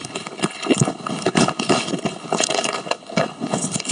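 Clear plastic packaging crinkling and crackling as it is pulled and torn open by hand, with one sharp, loud crack about one and a half seconds in.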